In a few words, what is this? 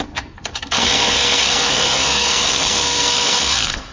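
cordless ratchet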